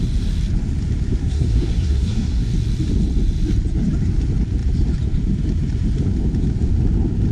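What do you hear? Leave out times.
Wind noise on the microphone of a chest-mounted GoPro on a moving bicycle: a steady low rumble.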